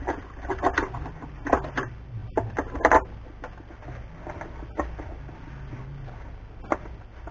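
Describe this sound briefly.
Screwdriver and hard plastic clattering and scraping as a small air pump's plastic casing is unscrewed and pried apart.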